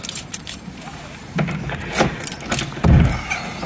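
Keys jangling on a keyring and clicking as one is worked into the lock of a wooden door, with a heavy clunk about three seconds in.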